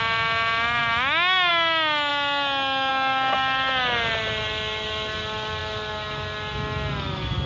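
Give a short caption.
Electric ducted-fan motor of a radio-control F-16 model jet whining, its pitch rising and falling repeatedly with the throttle as the model taxis.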